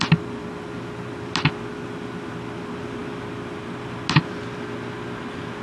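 Three clicks of a computer's pointing button, each a quick press-and-release pair, over a faint steady hum in an otherwise near-silent room.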